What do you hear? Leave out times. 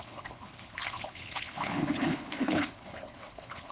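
Rubber boots and hands working through wet mud and shallow water: irregular squelches, sloshes and splashes.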